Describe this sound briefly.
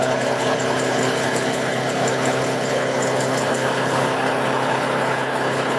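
3.0-litre MerCruiser TKS four-cylinder sterndrive engine running steadily with the boat at planing speed.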